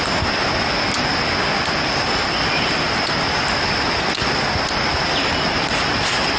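Steady high-pitched drone of forest insects, with a few scattered small clicks and snaps.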